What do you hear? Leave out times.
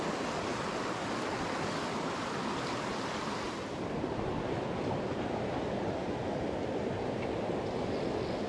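Rocky mountain stream rushing over boulders: a steady, loud wash of water.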